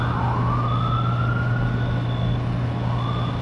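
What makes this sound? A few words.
siren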